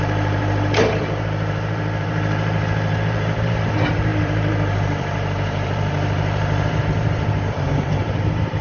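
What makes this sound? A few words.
skid-steer loader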